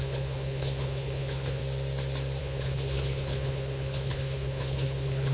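Milking parlour machinery running: the vacuum system gives a steady low hum, and the milking-machine pulsators click in a regular rhythm, about two to three clicks a second.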